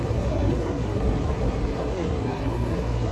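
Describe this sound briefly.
Calgary CTrain light-rail car running along the track, heard from inside the passenger car: a steady low rumble of wheels and car with a faint whine over it.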